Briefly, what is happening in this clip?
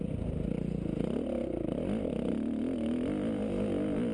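Motocross dirt bike engine revving up and shifting down over and over as it is ridden around a dirt track, heard close from the rider's helmet camera, with a few sharp knocks along the way.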